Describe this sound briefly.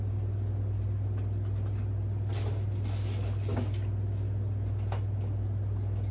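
A few faint knocks and rustles of items being moved in a kitchen cupboard, over a steady low hum.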